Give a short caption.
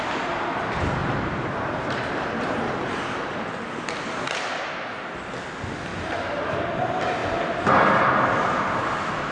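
Ice hockey game sounds in a rink: scattered sharp clacks and thuds of sticks, puck and boards over a steady hubbub.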